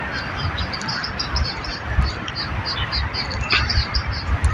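Outdoor park ambience: a steady run of short, high-pitched chirps, several a second, from small animals, over a low rumble of wind on the microphone.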